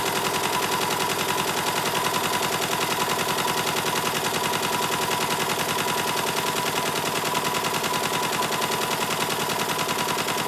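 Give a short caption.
Gas-fired live-steam model traction engine running at a very high speed, its exhaust beats coming so fast they blur into an even chatter. A steady high tone runs through it.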